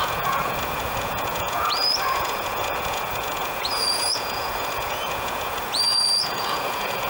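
Shepherd's whistle blown three times as commands to a working sheepdog. Each blast is a quick rising note held level for about half a second, about two seconds apart, and the last is the loudest.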